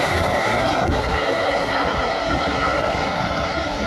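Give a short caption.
Tail end of a freight train of car-carrier wagons passing close.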